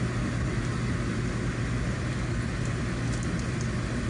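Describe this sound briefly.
Steady low machine hum in the kitchen.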